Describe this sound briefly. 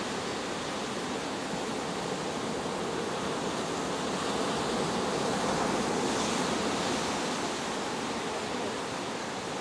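Ocean surf breaking and washing up the beach: a steady rushing that swells and eases slowly.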